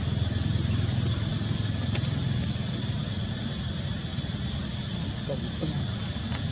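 A low, steady engine hum, like a motor vehicle running somewhere off camera, fading slowly, over an even background hiss.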